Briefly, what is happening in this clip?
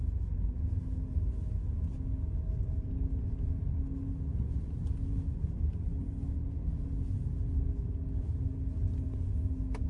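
Car driving slowly, heard from inside the cabin: a steady low engine and road rumble.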